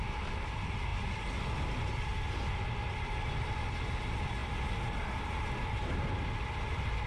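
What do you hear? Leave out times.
Wind rushing steadily over the camera microphone of a road bike descending at speed, with a faint steady whine running through it.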